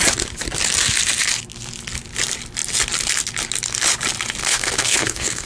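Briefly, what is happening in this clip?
Baseball card pack wrappers crinkling as they are torn open by hand, with cards riffled and flipped through.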